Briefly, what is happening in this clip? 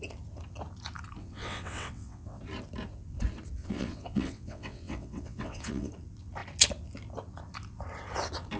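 Close-miked chewing of fried chicken breast.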